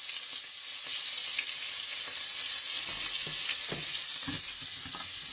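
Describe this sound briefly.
Chopped red onion sizzling in very hot butter in a stainless steel pot, a steady hiss.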